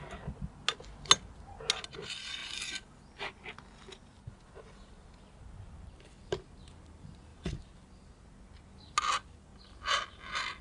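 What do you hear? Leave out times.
A cleaver blade scraping down metal skewers as grilled vegetables are pushed off them, with sharp metallic clinks of the skewers in between.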